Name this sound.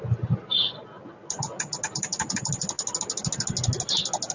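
computer clicking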